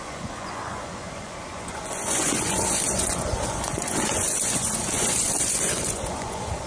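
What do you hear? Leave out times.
Dry grass and weeds rustling and crackling as something moves through them, in two spells of scratchy hiss after a quiet start.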